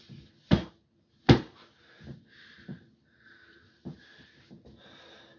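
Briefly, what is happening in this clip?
A person breathing hard in quick, wheezy breaths.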